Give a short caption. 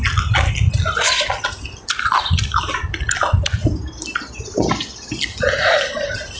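Close-miked wet chewing and lip-smacking of a mouthful of sticky rice and raw beef koi, with many quick sharp clicks over soft low thuds.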